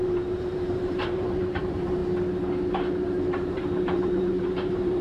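Vekoma suspended coaster train climbing its lift: a steady mechanical hum from the lift drive, with sharp clicks from the track every half second to a second.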